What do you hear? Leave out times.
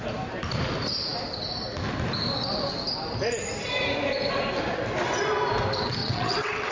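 A basketball game in a large echoing gym: a ball bouncing on the hardwood floor and shouting voices from players and spectators.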